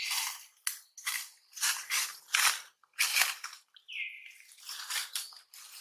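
Monkey eating, a string of short crisp crunches and smacks as it chews, with two short falling whistle-like chirps, one at the start and one about three and a half seconds in.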